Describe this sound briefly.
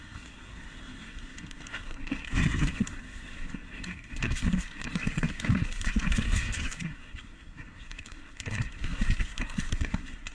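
Commencal Meta SX2 full-suspension mountain bike descending a dirt trail at speed, heard from a camera on the bike: tyres rumbling on the dirt and the bike rattling and knocking over bumps, with wind buffeting the microphone.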